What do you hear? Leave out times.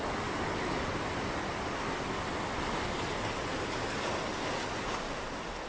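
Ocean surf washing over rocks.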